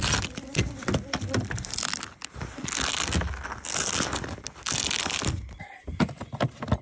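Rummaging through gear at the back of a pickup truck: a sharp knock at the start, then rustling and crinkling of bags and covers with scattered clicks and knocks.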